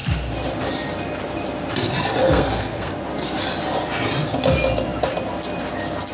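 A perforated metal skimmer spoon stirring and scraping in a metal kadhai, with a handful of sharp clinks against the pan spread irregularly through the stirring. Under it is a steady low hiss from the sugar syrup frothing at the boil.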